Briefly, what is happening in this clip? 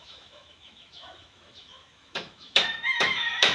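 Chickens calling.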